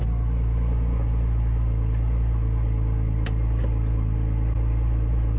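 A car engine idling steadily, an even low rumble, with a few faint clicks over it.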